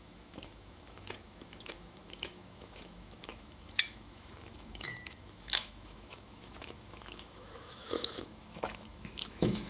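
Close-miked mouth sounds of a woman chewing a bite of cherry pie: irregular clicks and smacks, with a few louder ones about four seconds in and again near the end.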